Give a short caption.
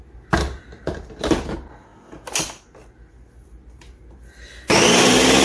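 Ninja countertop blender pureeing hot butternut squash soup. A few clicks as the lid and jar are handled.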